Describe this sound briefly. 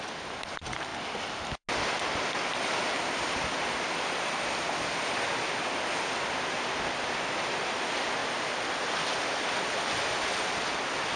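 Surf on a rocky shore, a steady even rush of water noise.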